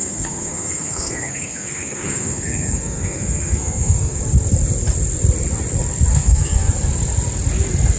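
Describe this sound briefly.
Outdoor field ambience: a steady high-pitched drone of insects, over a low, uneven rumble of wind on the microphone.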